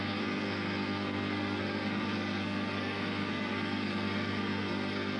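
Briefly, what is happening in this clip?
Wood lathe motor running steadily with a low hum.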